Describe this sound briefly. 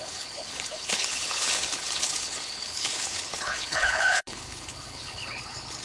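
Sapodilla branches and leaves rustling as fruit is picked by hand, with chickens clucking and small birds chirping around.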